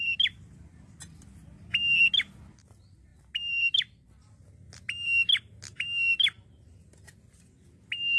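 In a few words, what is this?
tailorbird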